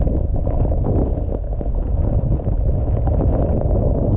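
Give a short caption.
Steady wind and snow rush on a camera microphone packed with powder while skiing fast through deep snow, heard as a muffled low roar with scattered small knocks.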